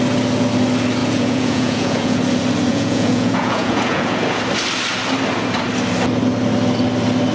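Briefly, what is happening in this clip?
Diesel engine and hydraulics of a Doosan DX300LC tracked demolition excavator running steadily under load, with a few bursts of crunching and cracking as its crusher jaws break concrete and brick.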